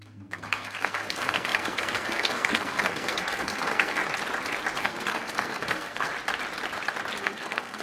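The last acoustic guitar chord dies away and stops about half a second in, then an audience breaks into applause, with steady, dense clapping.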